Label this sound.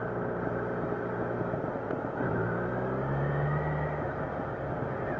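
motorcycle engine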